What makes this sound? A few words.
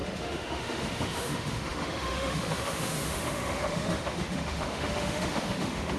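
electric train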